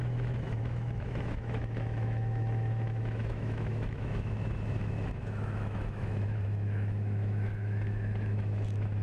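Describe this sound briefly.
Honda Gold Wing motorcycle engine running steadily at cruising speed, heard from the rider's seat. Its note shifts slightly a few times as the speed changes.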